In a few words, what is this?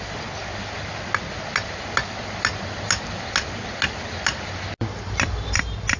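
chopping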